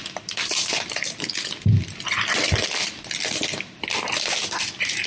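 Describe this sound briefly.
Plastic wrapping crinkling and rustling in quick, irregular bursts as a device is pulled out of its protective sleeve by hand.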